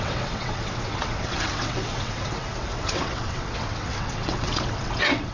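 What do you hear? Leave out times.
Thin sauce with chopped vegetables sloshing and trickling in a large wok as a ladle stirs it.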